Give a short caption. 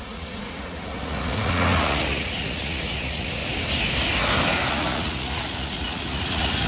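TGV high-speed train passing underneath at speed.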